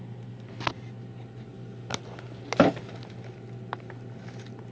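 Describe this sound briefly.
Handling noise among artificial plants in a mesh reptile enclosure: a few light taps and rustles.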